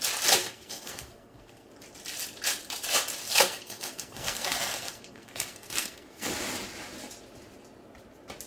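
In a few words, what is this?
card pack wrapper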